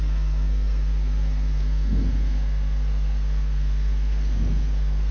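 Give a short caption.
Steady low electrical hum with a few faint overtones, typical of mains hum picked up by the recording microphone.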